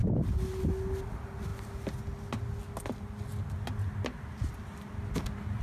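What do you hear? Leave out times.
Road traffic: car engines running and passing.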